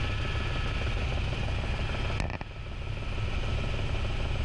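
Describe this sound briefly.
Helicopter cabin noise in flight.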